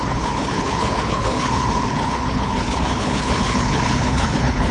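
Diesel locomotives running along the track, a steady heavy rumble of engines and wheels on rail.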